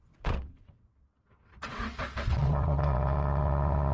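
A car door shuts with a thump about half a second in. About a second later the Scion FR-S/Subaru BRZ/Toyota 86's 2.0-litre flat-four cranks and fires through its Invidia N1 cat-back exhaust. It then settles into a loud, steady idle.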